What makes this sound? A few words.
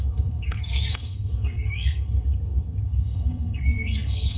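bird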